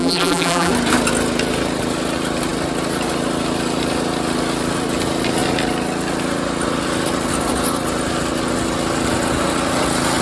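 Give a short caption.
Harbor Freight Predator 212 single-cylinder engine running steadily under load as a 1989 Wheel Horse garden tractor drives along.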